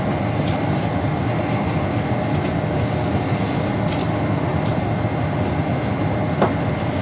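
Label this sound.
train interior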